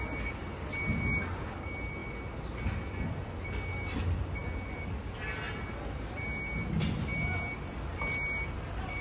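A vehicle's reversing alarm beeping steadily, one short high beep at a single pitch a little more often than once a second, over a steady low rumble.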